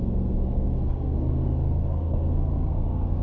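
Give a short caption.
Ram pickup truck's engine and road noise heard from inside the cab, a steady low drone while driving in traffic.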